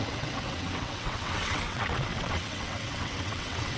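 Motorcycle running along the road, heard from the pillion seat, with wind rushing over the microphone and a steady low engine and road rumble.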